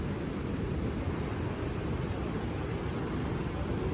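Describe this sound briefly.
Swollen, fast-flowing river rushing over rocks, a steady rush of water.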